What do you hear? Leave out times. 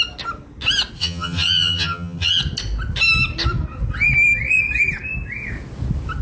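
A cockatiel singing: a long, unbroken run of short chirped whistles and arching, slurred whistles, repeated over and over.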